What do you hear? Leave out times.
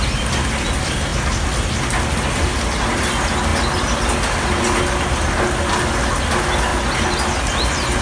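Steady background noise with a low hum and faint scattered ticks and clicks.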